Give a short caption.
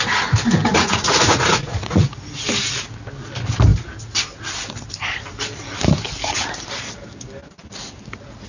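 Dogs panting in irregular bursts, with a faint voice at times.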